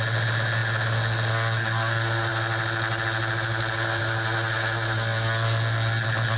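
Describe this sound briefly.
A CNC 2417 engraver's 775 DC spindle motor running steadily at about 6000 rpm while a carbide ball-nose end mill engraves anodized aluminium. It makes a constant low hum with steady higher tones above it.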